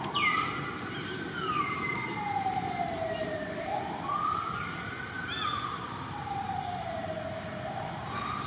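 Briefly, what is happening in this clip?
A wailing siren.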